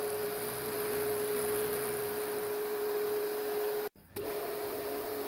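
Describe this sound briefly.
Milling machine's end mill cutting an aluminium block.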